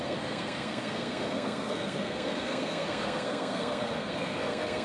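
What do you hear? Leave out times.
Freight train passing at a grade crossing.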